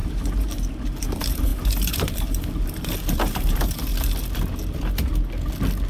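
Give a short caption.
Small fishing boat's motor running steadily under wind and water noise, with scattered sharp clicks and knocks from fishing gear being handled on deck.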